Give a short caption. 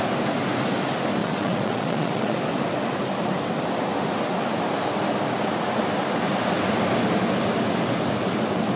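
Atlantic surf breaking on a sandy beach.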